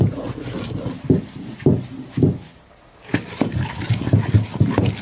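Rhythmic low thuds and scraping as fresh grated coconut is ground, about two strokes a second, with a short pause partway through.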